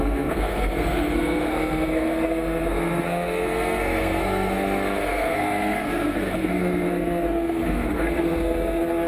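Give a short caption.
Lotus Cortina Mk1 race car's four-cylinder twin-cam engine under hard acceleration, heard from inside the stripped cockpit. The engine pitch climbs, drops back at each gear change and climbs again several times through the stretch, with lifts and downshifts between the runs.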